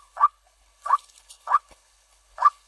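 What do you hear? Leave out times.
White-breasted waterhen calling.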